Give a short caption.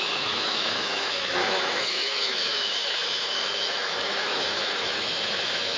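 Handheld angle grinder cutting steel on a locked trailer hitch: a steady, high grinding whine with a hiss that holds level throughout.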